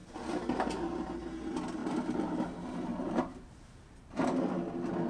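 Small electric motor in the display case running in two spells, about three seconds and then about two seconds, with a steady hum as the model is raised up out of the box.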